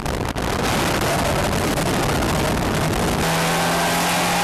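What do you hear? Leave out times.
Car engine under hard throttle heard from inside the cabin while lapping a race track, with heavy road and wind noise.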